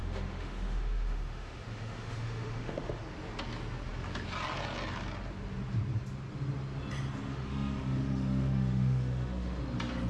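Street traffic: a motor vehicle's engine running close by, its note rising and falling, with a rush of passing traffic about four and a half seconds in.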